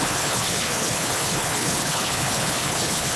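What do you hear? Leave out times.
Steady hiss of static on the audio feed, unchanging, with no other sound standing out.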